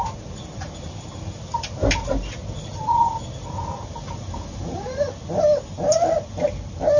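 A run of about eight short animal calls, each rising and falling in pitch, packed into the second half, with a few fainter calls earlier and a single thump about one and a half seconds in.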